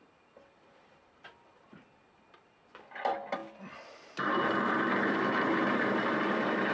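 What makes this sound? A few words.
drill press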